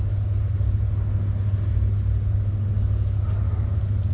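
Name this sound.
fishing reel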